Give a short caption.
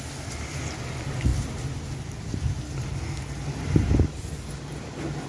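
Macaw's beak working at watermelon: a few scattered soft clicks and knocks over a steady low rumble of wind on the microphone.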